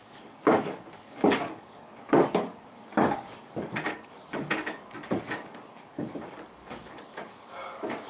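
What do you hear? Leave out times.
Footsteps of boots on old wooden floorboards.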